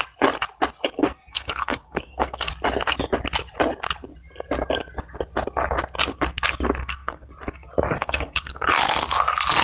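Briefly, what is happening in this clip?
A person chewing and crunching food close to clip-on microphones.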